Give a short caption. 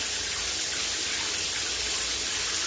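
Overhead rain shower head running.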